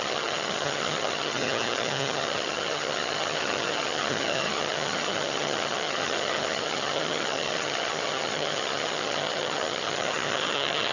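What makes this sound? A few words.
river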